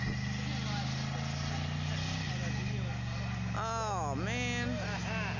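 Car engine held at high revs during a burnout, dropping in pitch a little under halfway through. Someone shouts loudly over it about three and a half seconds in.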